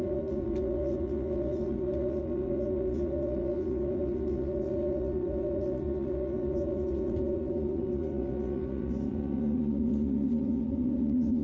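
Airbus A321neo's engines idling, heard inside the cabin as a steady hum. About eight and a half seconds in, a lower tone comes in, rises in pitch and grows louder.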